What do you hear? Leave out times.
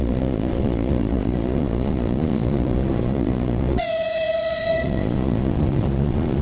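VL10U two-section electric locomotive hauling a freight train past: steady rumble and wheel noise of the locomotive and wagons.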